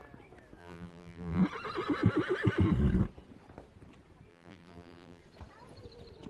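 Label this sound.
horse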